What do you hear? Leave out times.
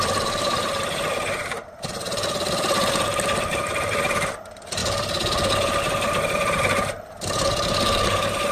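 Wood lathe spinning a laminated redwood blank while a long-handled turning tool cuts into it: a steady hum with a rasping cut whose higher pitch falls over each pass.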